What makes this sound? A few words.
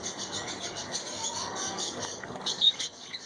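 budgie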